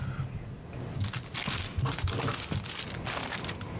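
Clear plastic packaging bag crinkling in irregular bursts as it is handled.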